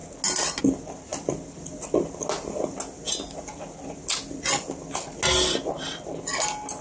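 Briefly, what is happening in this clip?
Close-up eating of ramen: chewing and mouth sounds, with metal chopsticks and a spoon clicking against the bowl many times.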